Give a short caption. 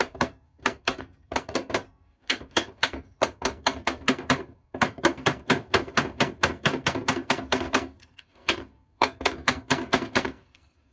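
Wooden mallet tapping repeatedly on a metal combination plough plane, driving its seized fence along the rods.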